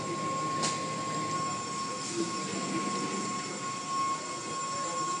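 Automatic car wash running: spinning cloth brushes and water spray working over a car, a steady mechanical rumble with a constant high whine.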